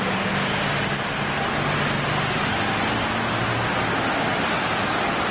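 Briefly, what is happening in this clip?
Town-centre road traffic noise: a steady wash of vehicles.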